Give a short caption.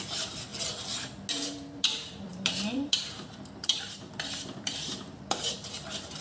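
Metal spatula scraping and stirring crumbled tofu around a wide metal wok. The strokes come repeatedly and unevenly, with a few sharp clicks of metal on metal.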